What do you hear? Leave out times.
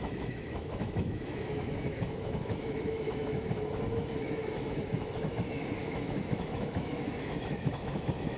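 A 381 series limited express electric train passing through a station at speed. The sound builds from a distant rumble with a few sharp clicks into loud, continuous wheel clatter and rumble with a steady hum.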